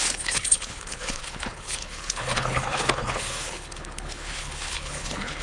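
Light metallic clinks and scattered clicks, typical of an arborist's carabiners and climbing hardware jostling as the climber moves in the tree.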